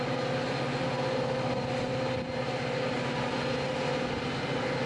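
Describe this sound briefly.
Metra F40PH diesel locomotive No. 118 standing with its EMD 645 two-stroke V16 diesel engine running, a steady loud drone with a constant hum.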